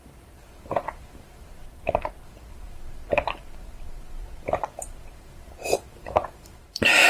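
A person gulping a drink from a glass, about seven swallows a little over a second apart, then a loud breathy "ahh" exhale near the end.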